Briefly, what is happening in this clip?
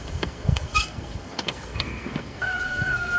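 Birds calling.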